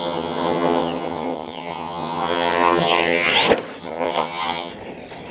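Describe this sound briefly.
R/C monster truck driving on dirt, its drivetrain whining in short rising and falling glides as the throttle is worked.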